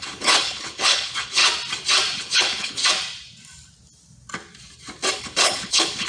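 Vintage wooden Ohio moulding plane, reworked into a rabbet plane, cutting shavings in quick short strokes about two a second, each a brief rasping hiss of the iron through the wood. The strokes stop for about a second just past the middle, then go on.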